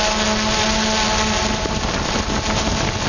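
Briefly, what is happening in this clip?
Motors and propellers of a remote-controlled multirotor drone, heard from the camera on board: a steady whine with several held tones over a rush of air.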